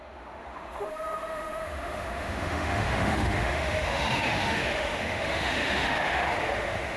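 Royal Mail Class 325 electric multiple unit passing through at speed. The running noise of wheels on rail and rushing air builds over the first three seconds as the train approaches, then stays loud and steady as the carriages go by.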